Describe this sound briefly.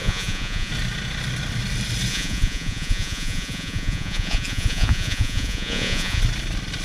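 Off-road dirt bike engines running along a trail, revving up and down as the riders work the throttle.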